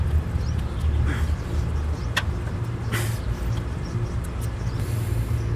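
Steady low background rumble, with a few faint clicks about two and a half and three seconds in as thin wires are twisted together by hand.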